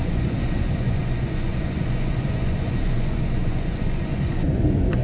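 Loud, steady rumbling noise of a vehicle in motion, heaviest in the low end; the upper hiss thins out about three-quarters of the way through.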